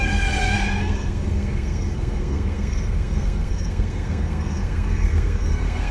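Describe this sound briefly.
Outdoor ambience: a steady low rumble.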